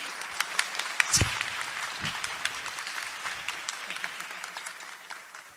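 Audience applauding, the clapping slowly dying away until it stops near the end.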